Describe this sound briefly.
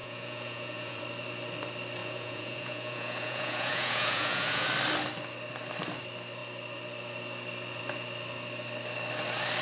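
Singer 20U industrial zigzag sewing machine doing free-motion satin-stitch embroidery. Five bursts of fast stitching stand out, each a whine that rises in pitch and cuts off suddenly, over a steady motor hum between the bursts.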